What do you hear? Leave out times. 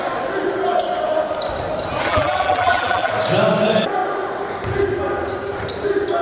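Live sound of a basketball game in a gym: the ball bouncing on the hardwood court among the voices of players and spectators, echoing in the large hall.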